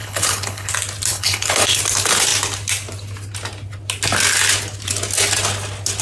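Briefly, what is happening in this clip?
Hands opening a small cardboard product box: packaging crinkling and tearing, with clicks and taps of the box and a box cutter handled on a table.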